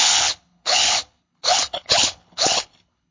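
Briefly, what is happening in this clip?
Milwaukee cordless drill with a tapered #10 countersink bit drilling into a wooden board. The drill runs in about ten short trigger pulses, its motor whine climbing at each start.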